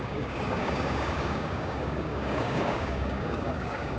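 Seaside ambience: small waves washing on the sand and wind buffeting the microphone, over a low steady rumble.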